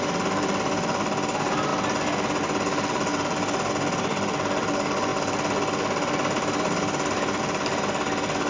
06.12.2008 20:00, soundtrack of a movie by anna barham, at the free radicals exhibition. the gallerist showed me this great movie, it was not part of the show.